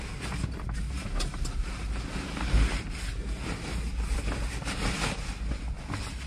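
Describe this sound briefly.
Fabric seat cover rustling and scraping as it is pulled and tugged over a truck seat and its straps are worked.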